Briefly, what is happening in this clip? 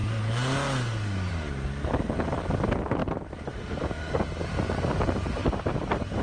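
2014 Kawasaki Versys 1000's inline-four engine idling at a standstill.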